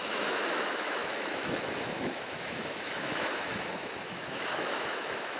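Black Sea surf breaking and washing onto the shore in successive swells, with wind buffeting the microphone.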